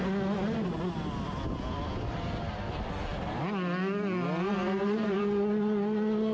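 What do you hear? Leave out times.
Yamaha YZ125 two-stroke motocross engine at race pace, revving hard and climbing in pitch, easing off and winding up again several times as the rider works the throttle.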